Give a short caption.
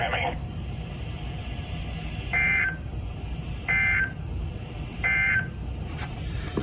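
Weather radio receivers play the NOAA Weather Radio broadcast's voice.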